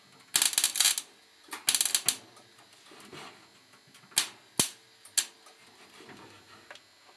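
Semi-automatic (MIG) welder's arc crackling in two short bursts, stitch-welding a thin sheet-steel floor patch in short runs to keep the panel from warping, followed by three sharp single cracks.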